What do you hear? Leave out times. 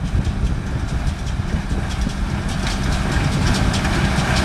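John Deere 6300 tractor's four-cylinder diesel running steadily under load while pulling a John Deere 328 small square baler in hay, with the baler's mechanism clattering and knocking over the engine.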